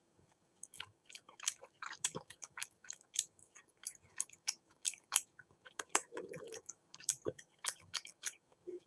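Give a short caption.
Close-miked chewing and biting of chicken masala wrapped in laccha paratha: a dense run of short wet mouth clicks.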